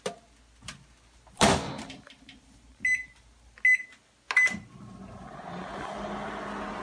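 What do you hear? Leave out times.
Panasonic Genius Sensor 1250 W microwave oven in use.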